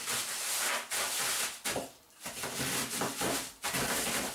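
Wooden rolling pin rolled back and forth over shelled walnuts in a plastic bag on a wooden table, crushing them: rustling, crunching strokes, about five in all.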